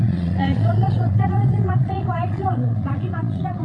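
A woman speaking over a steady low rumble of road traffic.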